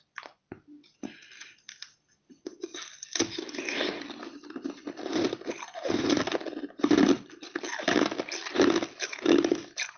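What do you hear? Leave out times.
Close-up biting and chewing of a frozen ice sweet.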